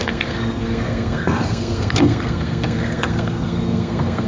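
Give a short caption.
Steady, fairly quiet low hum of a boat's motor running at idle.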